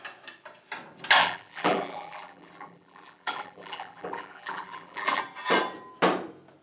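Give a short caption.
Metal-on-metal clinks, knocks and scrapes as a bent steel pin is worked out of a wrecker boom's worn pulley and the pulley comes free. The strikes are irregular, some with a brief metallic ring.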